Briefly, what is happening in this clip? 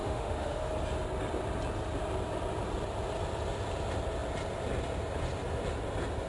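Freight train pulling out, its wagons rolling past with a steady rumble and a clickety-clack of wheels over the rail joints.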